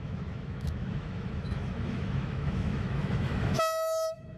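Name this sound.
freight train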